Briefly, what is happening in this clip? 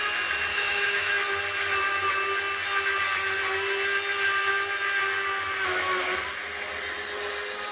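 Bosch EasyCut 12 cordless Nanoblade saw running steadily, its small chain blade plunge-cutting into 18 mm OSB board. The motor whines evenly.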